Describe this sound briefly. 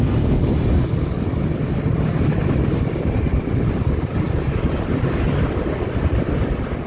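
Steady road and traffic noise heard from a moving vehicle in town traffic, a low rumble with no pauses.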